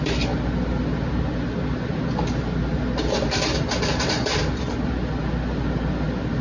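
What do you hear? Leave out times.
Stovetop crank popcorn popper heating kernels.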